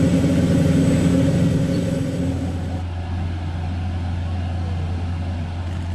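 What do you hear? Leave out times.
Steady low industrial hum of gas-plant machinery, with a few steady tones over a deep drone.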